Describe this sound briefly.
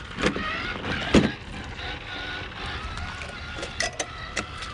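Traxxas TRX-4 RC crawler driving: the whine of its brushless motor and geartrain rises and falls with the throttle, with a few short knocks from the truck working over the terrain.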